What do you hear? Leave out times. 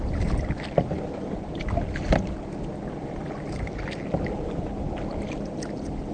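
Kayak paddle strokes: the blades dipping and pulling through calm water, with irregular drips, small splashes and light knocks, and wind on the microphone.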